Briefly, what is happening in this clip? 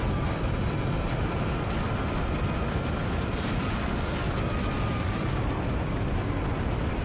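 Sur Ron electric dirt bike riding through city traffic: steady road and wind noise, with a whine that rises and falls in pitch as the bike speeds up and slows, among passing traffic.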